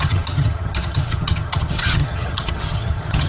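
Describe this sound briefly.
Typing on a computer keyboard: a run of irregular, fairly faint keystrokes.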